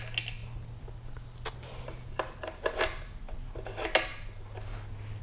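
Small river pebbles clicking and scraping against each other as they are placed one by one by hand into a fountain's rock tray: a handful of light, scattered clicks.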